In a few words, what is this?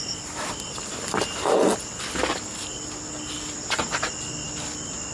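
crickets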